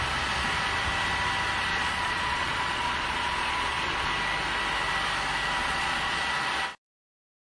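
Handheld hair dryer running on high, a steady rush of air with a high motor whine, cutting off suddenly near the end.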